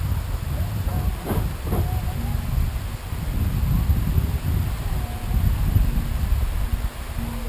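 Wind buffeting the camera's microphone, a low, uneven rumble, with two faint knocks about one and a half seconds in.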